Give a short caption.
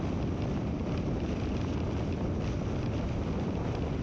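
Steady rush of wind and road noise from a car travelling at highway speed, with wind buffeting the microphone.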